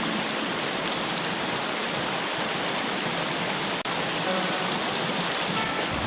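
Steady rain falling on water and wet ground, a continuous even hiss, broken once by a split-second gap a little past halfway.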